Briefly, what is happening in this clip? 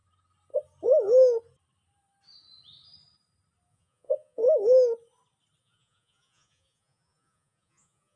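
White-faced cuckoo-dove (Sulawesi black pigeon, Turacoena manadensis) calling: a short note followed at once by a longer, slightly arched low coo.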